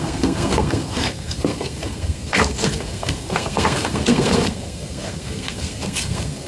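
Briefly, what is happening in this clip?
Dog nosing through torn scraps of a plastic dog-food bag.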